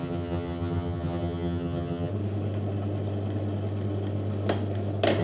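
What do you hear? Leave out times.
Small Rollo Elf lathe running steadily, driven through a Sturmey-Archer three-speed hub gear with a gear-driven leadscrew: a steady motor hum with gear whir.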